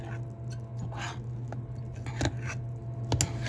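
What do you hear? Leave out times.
A spoon clicking and scraping against the nonstick inner pot of a mini rice cooker while cooked eggplant rice is stirred and scooped out.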